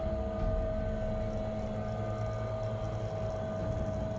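Electric winch motor running at a steady pitch, hauling a person up a vertical shaft.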